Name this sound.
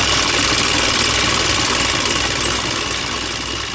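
film projector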